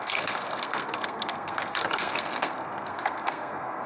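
Clear plastic tray and gold foil wrapper being handled and opened: irregular sharp crackles and crinkles of the packaging.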